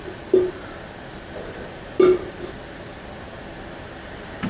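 A few light metallic taps and clinks as parts are handled against the engine block and mount area: two near the start, a sharper clink about two seconds in, and a faint one near the end.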